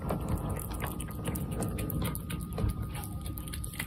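A cat eating wet food from a plate: faint, quick chewing and smacking clicks, several a second.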